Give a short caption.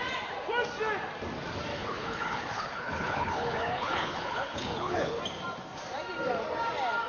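A basketball dribbling and bouncing on a gym's hardwood floor, echoing in a large hall.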